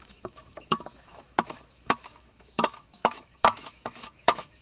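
Wooden spoon knocking and scraping against a stainless steel bowl as shredded jackfruit is pushed out of it: a series of sharp taps, each with a short metallic ring, coming quicker and more evenly, about two to three a second, in the second half.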